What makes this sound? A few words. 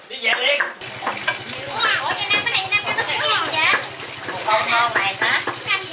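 knife chopping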